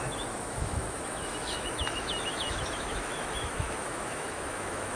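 Outdoor ambience: a steady hiss, with a bird chirping a quick run of short high notes about one and a half seconds in and a few low bumps on the microphone.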